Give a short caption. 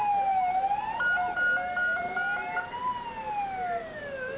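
Sirens of several fire service vehicles passing in convoy, overlapping.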